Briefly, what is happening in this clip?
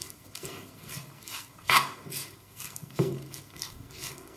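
A wooden spatula scraping and knocking against a nonstick frying pan as grated cheese, chopped olives and tomatoes are stirred together.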